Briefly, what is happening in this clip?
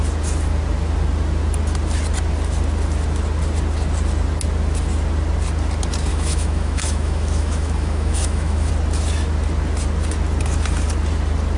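A 2000-ruble banknote being folded and creased by hand: scattered crisp paper rustles and crinkles with a few sharp ticks, over a low steady hum.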